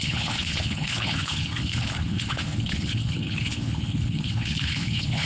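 Children splashing and sloshing in a shallow muddy puddle, many small irregular splashes and slaps of water, over a steady low background rumble.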